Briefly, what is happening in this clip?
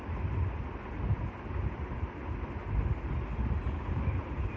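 Uneven low rumbling background noise with a light hiss and a faint steady hum picked up by the lecturer's microphone, with no speech.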